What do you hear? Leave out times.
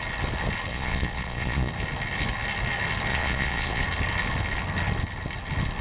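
Wind buffeting a bike-mounted camera's microphone as a track bike rides the wooden boards of a velodrome at about 20–25 mph, together with a steady hum from the tyres rolling on the track.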